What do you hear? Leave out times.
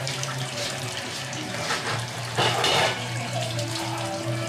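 Kitchen sink tap running, with dishes and cutlery clinking and knocking at irregular moments over a steady low hum.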